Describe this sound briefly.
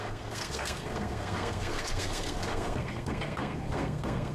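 Tap water running into a steel sink while clams are rinsed in a plastic basin.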